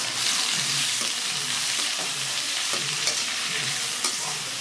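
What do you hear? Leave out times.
Chopped onions, tomatoes and green chillies sizzling in oil in a stainless steel kadai as a spatula stirs them, with a few sharp clicks of the spatula against the pan.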